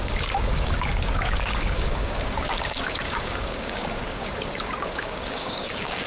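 Water splashing and trickling in small irregular splashes as a hooked bream is brought in and landed.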